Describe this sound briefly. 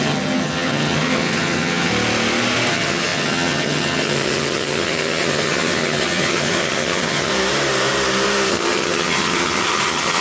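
A super modified four-wheel-drive pulling truck's engine running at full throttle.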